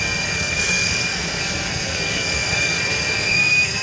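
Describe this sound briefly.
Motorlet M-701 turbojet of an L-29 Delfín heard from inside the cockpit: a steady high whine over a low rumble.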